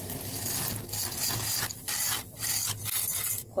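Dry fusilli pasta and a steel slotted spoon scraping and rattling against steel vessels as the pasta is tipped into a pot on the stove and stirred, in several short, rasping strokes.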